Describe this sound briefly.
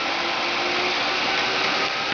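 A rack-mounted home server's cooling fans, including a 120 mm front fan, running with a steady whoosh.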